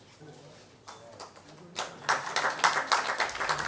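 Audience applauding: a few scattered claps about a second in, swelling to full, dense applause about two seconds in.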